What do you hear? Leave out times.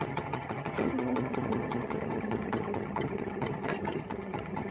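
Small boat's engine running at low speed with a fast, even beat.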